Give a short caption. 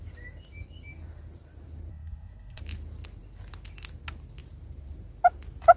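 Southern red-billed hornbill giving its clucking call.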